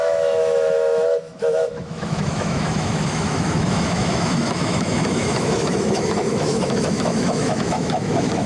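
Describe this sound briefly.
Miniature-gauge steam locomotive approaching with a growing rumble.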